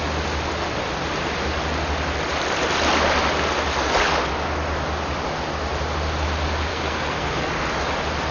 頭城鎮外澳里, Yilan County - In the beach
Hot weather, In the beach, Sound of the waves, There are boats on the distant sea
Zoom H6 MS+ Rode NT4